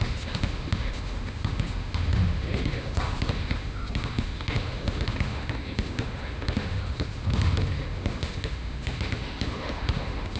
復興公園, 北投區, Taipei City - soundmap20121124-1
in the park, Play basketball, / Binaural Recordings